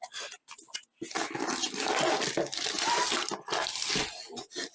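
A long cardboard kit box being opened: the printed sleeve is slid off and a rolled canvas in clear plastic wrap is pulled out, with cardboard scraping and plastic crinkling and a few light knocks. The rustling starts about half a second in and stops shortly before the end.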